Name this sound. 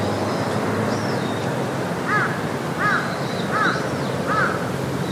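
bird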